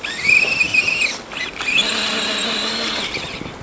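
Electric motor and geartrain of an Axial radio-controlled crawler whining in two bursts of throttle, the pitch rising as each burst begins.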